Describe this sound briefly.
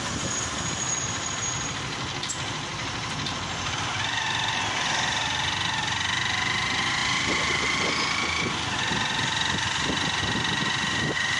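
Motorcycle engine running steadily as it rides slowly alongside a queue of idling cars, with steady traffic noise throughout.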